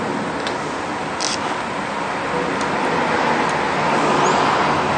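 Steady background noise, swelling a little about three and a half to four and a half seconds in, with a few faint clicks.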